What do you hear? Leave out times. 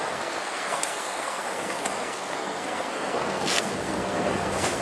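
Sea water washing against a rocky shoreline, a steady hiss that swells and eases.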